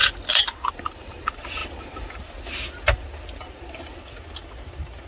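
Aluminium beer can handled on a tray table: a cluster of short, sharp clicks and hisses in the first second, then a few fainter ticks and one soft hiss up to about three seconds in.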